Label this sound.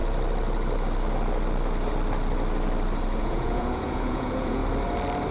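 diesel engine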